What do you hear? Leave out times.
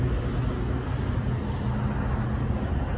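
Steady outdoor city background noise: a low rumble with no distinct events.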